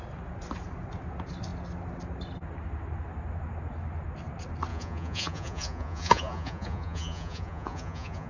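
Tennis ball being played on an outdoor hard court: one sharp racket-on-ball hit about two-thirds of the way through, among fainter scattered clicks and shoe scuffs, over a steady low hum.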